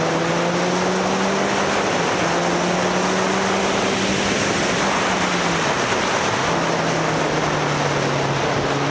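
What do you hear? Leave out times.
Motorcycle engine running under way.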